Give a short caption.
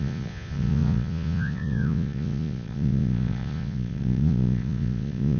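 A queen cat in labour purring steadily.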